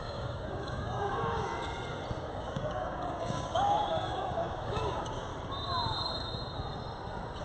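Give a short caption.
Basketball game sound in a gym: a ball dribbling on a hardwood floor amid scattered shouts from players and spectators, echoing in the large hall.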